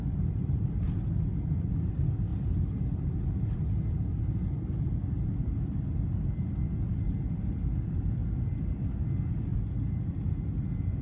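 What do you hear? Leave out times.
Steady low rumble inside the cabin of a four-engined Boeing 747-400 taxiing.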